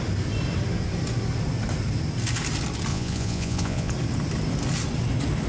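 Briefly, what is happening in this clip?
Butter paper crinkling and rustling in a few short bursts as a slab of barfi is lifted out of the pan on it, over a steady low hum.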